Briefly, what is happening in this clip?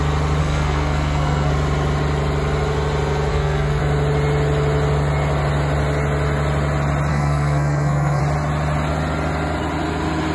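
Caterpillar 140H motor grader's diesel engine running while the grader drives across the yard.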